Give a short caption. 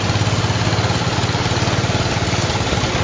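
A motor running steadily.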